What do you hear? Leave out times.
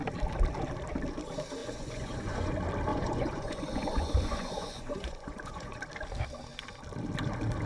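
Scuba breathing heard underwater.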